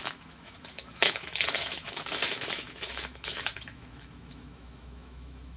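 A clear plastic bag crinkling and crackling as it is handled and a wax melt is taken out of it, loudest for a couple of seconds in the middle, then dying away.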